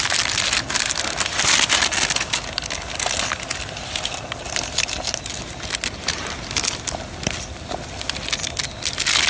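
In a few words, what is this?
plastic packet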